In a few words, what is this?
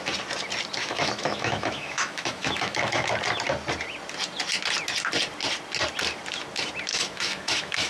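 spoon in bowl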